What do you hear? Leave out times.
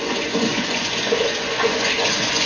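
Breaded chicken-fried steak being lowered into about half an inch of hot oil and sizzling as it starts to fry.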